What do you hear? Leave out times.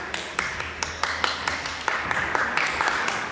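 Scattered light clacks and taps from a kendo bout.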